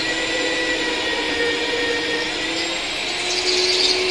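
A small high-speed motor, such as a power tool's, runs with a steady whine. A harsh rasping noise joins it near the end.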